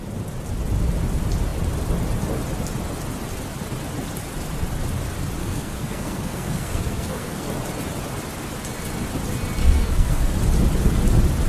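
Steady rain with a deep rumble of thunder, fading in at the start; a louder thunder roll swells about ten seconds in.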